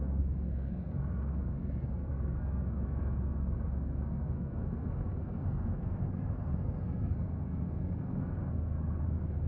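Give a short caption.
Steady low engine and road rumble heard from inside a moving vehicle.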